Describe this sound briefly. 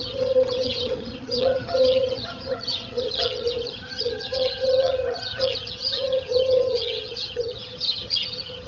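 Birds calling.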